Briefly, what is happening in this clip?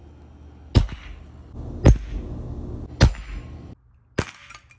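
Crosman 2240 .22 CO2 pistol firing.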